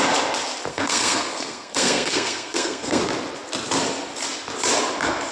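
Badminton rally: rackets striking the shuttlecock in a run of sharp hits, roughly one a second.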